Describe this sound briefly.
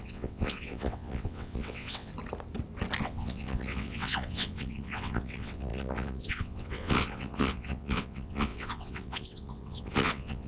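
Close-miked biting and chewing of fried chicken and a sauce-glazed skewer, with many irregular crisp crunches.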